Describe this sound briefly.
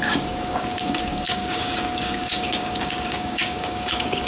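Wooden chopsticks clicking and scraping against a glass bowl, with chewing in between, over a faint steady hum.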